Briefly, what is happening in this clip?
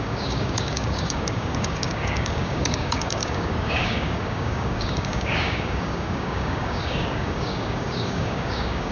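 Computer keyboard typing.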